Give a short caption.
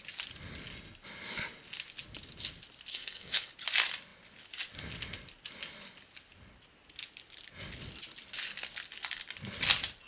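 Trading-card pack wrappers being torn open and crinkled by hand: irregular bursts of crackling and rustling.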